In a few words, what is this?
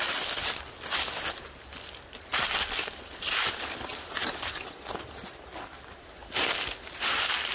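footsteps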